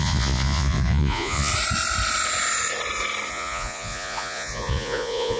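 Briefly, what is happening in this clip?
Hart 20-volt RC truck's electric drive motor whining, the pitch rising and falling as the throttle changes.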